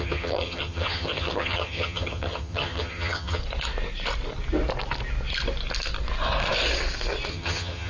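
Close-miked eating of a sauce-glazed fried chicken drumstick: crisp crunching bites and chewing, with many short, sharp clicks and a longer, denser crunch near the end.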